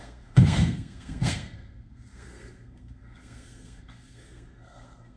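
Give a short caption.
Karate kata movements.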